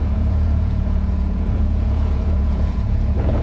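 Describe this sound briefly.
Outboard motor running at a steady throttle, a loud constant drone.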